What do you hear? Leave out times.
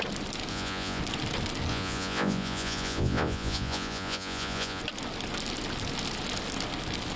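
A steady rush of rain and wind noise with a few knocks.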